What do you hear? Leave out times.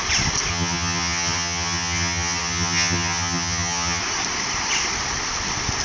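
Water rushing steadily over the small concrete steps of a stepped weir in a channel, with a low uneven rumble beneath.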